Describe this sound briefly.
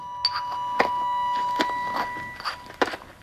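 Pestle grinding and crushing pills in a porcelain mortar.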